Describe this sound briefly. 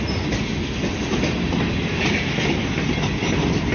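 Freight train's covered hopper cars rolling past over a grade crossing: a steady rumble of steel wheels on rail with continuous clickety-clack clatter.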